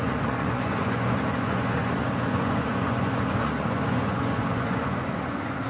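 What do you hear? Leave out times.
A garlic bulb-breaking machine running steadily, giving a continuous mechanical hum as it separates bulbs into cloves.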